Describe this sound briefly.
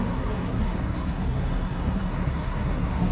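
Heavy diesel earthmoving machinery running steadily.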